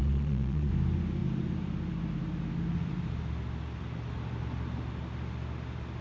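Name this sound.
engine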